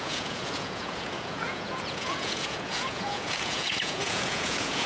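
Rural outdoor ambience with faint, scattered bird chirps, and a few sharp crackling clicks about three and a half to four seconds in.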